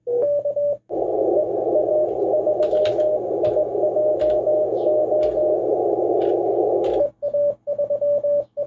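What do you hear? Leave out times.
Morse code (CW) from an amateur radio transceiver: a single steady tone keyed on and off in quick dots and dashes.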